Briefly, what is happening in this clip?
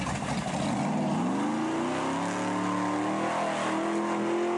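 Pickup truck engines running hard in a mud pit. The engine note holds steady at high revs, drops and climbs again several times as the wheels spin in the mud.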